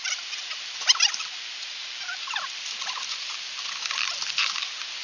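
Snow squeaking and crunching, with small clicks and scrapes of a snowboard and its bindings being handled, over a steady high hiss. The loudest moment is a quick run of clicks about a second in.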